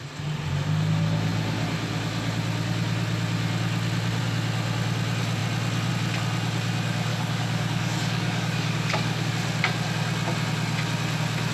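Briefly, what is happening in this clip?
Six-wheel dump truck's engine idling.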